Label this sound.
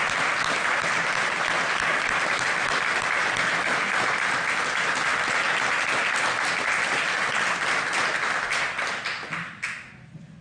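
applause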